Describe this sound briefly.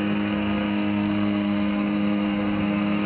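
Jet-drive outboard motor on a jon boat running steadily under way. Its note dips briefly and climbs back several times as engine speed eases off and picks up again.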